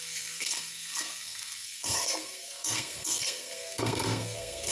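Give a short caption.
Metal spatula stirring and scraping onions and green chillies around a metal kadai, in irregular strokes against the pan, while they fry in oil with a faint sizzle.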